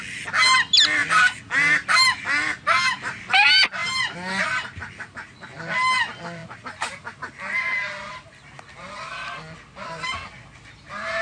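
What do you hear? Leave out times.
Parrots calling.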